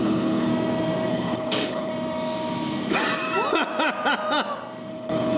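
The hydraulics of a 320-ton Finn-Power radial crimping machine hum steadily as its eight dies close on a rubber hockey puck, with a single click about one and a half seconds in. From about two and a half seconds in, a run of short squeals rising and falling in pitch lasts about two seconds as the puck is squeezed.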